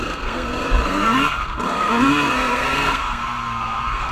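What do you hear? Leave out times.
Off-road vehicle engine running hard during a ride, revving up and down again and again, with a steady low rumble underneath.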